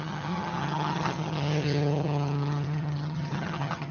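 Rally car engine running hard at high revs as the car comes down the stage, loudest about halfway through, with a slight fall in pitch afterwards.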